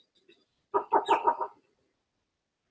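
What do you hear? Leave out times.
Least bittern calling.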